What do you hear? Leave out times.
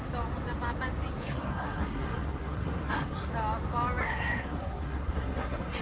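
Steady low rumble of a motorhome's engine and tyres heard from inside the cab while driving at motorway speed.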